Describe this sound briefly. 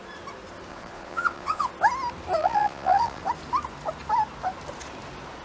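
Four-week-old rough collie puppy whimpering.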